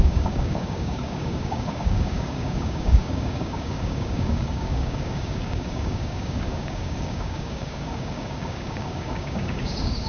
Ambience - morning atmosphere - small stream - moutains - provence - south France - rooster - birds 6 am - wind gusts
Calm morning atmosphere recorded in the mountains in south of France.
Some wind, birds and roosters.
A small water stream nearby.
morning, ambiance, mountain, soundscape, field-recording, ambience, atmosphere, ambient, stream, water, wind, atmos, background-sound